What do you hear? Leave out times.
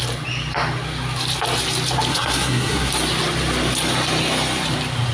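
Stone pestle (ulekan) grinding red chillies in a stone mortar (cobek): a steady rough scraping and crushing, with a few sharp stone-on-stone knocks, over a low steady hum.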